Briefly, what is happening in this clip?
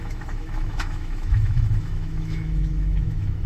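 A steady low rumble, with a few light clinks of a ladle against a pot and a plate as food is served.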